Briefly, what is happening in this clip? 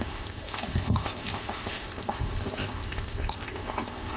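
One-day-old Alaskan Malamute puppies nursing, faint wet suckling and mouthing noises with occasional brief, small squeaks.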